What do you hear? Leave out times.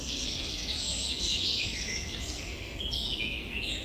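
Dense chorus of many small birds chirping and twittering, overlapping continuously, over a steady low background noise.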